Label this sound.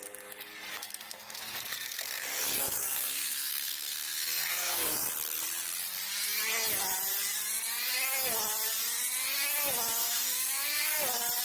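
RC car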